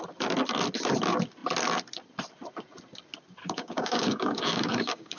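Stiff rolled-paper weaving tubes rustling and clicking as a pointed metal tool and fingers work a tube end under a woven stitch. The sound comes in two spells of quick small clicks, from about half a second to two seconds in and again from about three and a half to five seconds.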